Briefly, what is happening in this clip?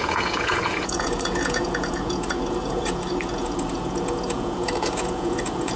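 Brewed coffee trickling and dripping from a Bunn Speed Brew Classic's brew funnel into its glass carafe as the brew comes to an end.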